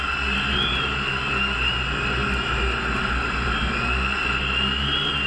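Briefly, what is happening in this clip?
Motors and propellers of a small radio-controlled aircraft carrying the camera, a steady whine whose pitch wavers up and down, as it comes down from above the rooftops to just over the ground.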